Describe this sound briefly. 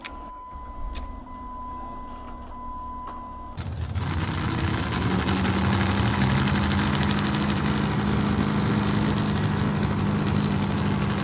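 A car engine, laid over the picture.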